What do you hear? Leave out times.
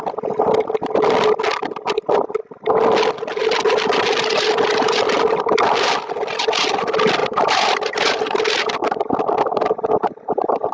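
Storm wind and rain on an outdoor webcam's microphone, sped up sixteen times, heard as a steady hum under rapid crackling.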